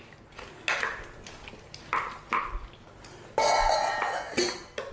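Wooden spoon stirring chunks of potato and carrot in a slow cooker pot: several short scraping knocks, then a longer scrape lasting about a second, about three and a half seconds in.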